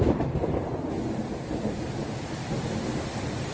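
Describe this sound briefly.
Thunderstorm: steady rain with thunder rumbling again and again, about five rolls.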